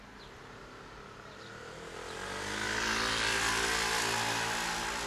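A car driving past close by: its engine hum and road noise swell from about one and a half seconds in, are loudest in the second half, and fade away near the end.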